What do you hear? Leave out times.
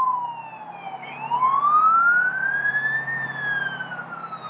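Fire engine siren wailing, its pitch rising and falling slowly and repeatedly, with the truck's engine running underneath.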